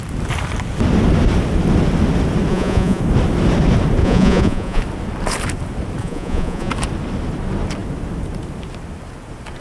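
Wind buffeting the microphone: a low rumble, loudest in the first half, that drops away suddenly a little before the middle. After that there is a softer wind hiss with a few faint clicks.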